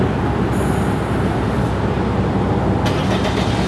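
Steady low rumble of an idling vehicle engine, with a faint rustle of paper from about one to two seconds in.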